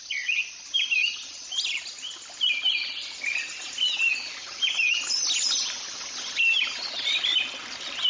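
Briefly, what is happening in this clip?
Small birds chirping in short repeated phrases over a steady rush of running water.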